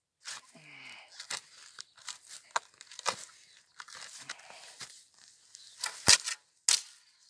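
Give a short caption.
Steel spade being driven into grassy, root-bound soil and levered: a series of irregular crunching, tearing cuts through turf and earth.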